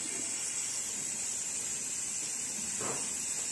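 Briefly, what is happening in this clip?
Steam cleaner's spray gun jetting steam from its brass nozzle.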